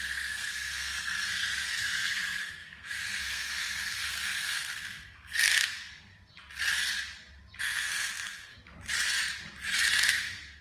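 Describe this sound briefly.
Small electric gear motors of a homemade RC car whirring with a gear grind as it drives. They run steadily for most of the time, rising and falling with the throttle.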